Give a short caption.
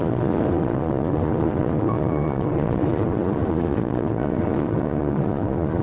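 Steady engine and tyre rumble of a motorhome being driven on an open road, heard from inside the cab.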